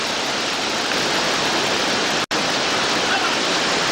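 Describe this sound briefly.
Steady rush of whitewater rapids on a mountain river.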